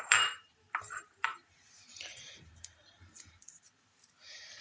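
A few sharp metallic clinks on a stainless steel pot, the first two loudest and ringing briefly. Softer rustling follows as the spinach and cheese filling is mixed.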